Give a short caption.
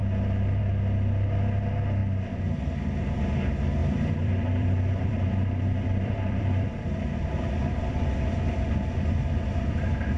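A vehicle engine running, a steady low rumble whose pitch shifts up and down several times.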